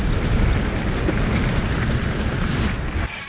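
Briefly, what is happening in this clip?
Action-camera sound of a mountain bike ridden over rough trail: wind rushing over the microphone, with the tyres and bike rattling and knocking throughout.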